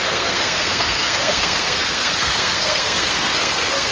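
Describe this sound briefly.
Steady rushing and splashing of water from a small cascade spilling over stone ledges into a river. A short low rumble comes in the first moment.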